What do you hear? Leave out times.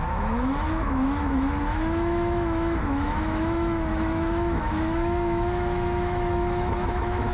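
Drift car's engine held at high revs through long slides, heard from inside the cabin, with tyres squealing.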